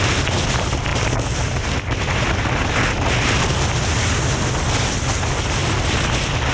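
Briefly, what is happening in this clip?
Strong wind on an action camera's microphone: a loud, unbroken deep rumble under a hiss.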